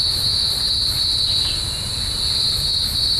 埔里鎮桃米里, Nantou County - In Bed and Breakfasts
Bird calls, Cicadas sound, Frog calls